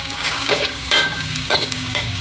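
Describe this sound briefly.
Spatula scraping and tapping against a wok while sliced shallots and garlic sizzle in a little oil, the aromatics being fried until fragrant.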